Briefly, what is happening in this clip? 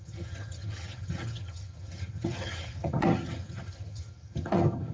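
Soft dough being kneaded by hand in a plastic bowl: a run of small squishing and scraping sounds of fingers working flour and dough.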